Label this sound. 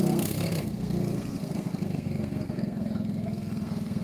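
boat engine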